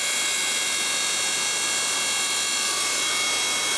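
Electric log splitter's motor running steadily, a loud even whine made of several steady tones, during a test run to check that the motor works.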